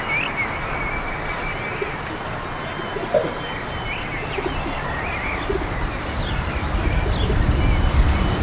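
Outdoor ambience: birds chirping faintly over a steady background noise that swells louder toward the end.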